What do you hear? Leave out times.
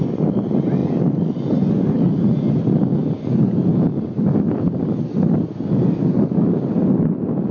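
Loud, steady wind rushing over the microphone on a moving motorbike.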